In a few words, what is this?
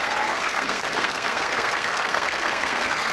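audience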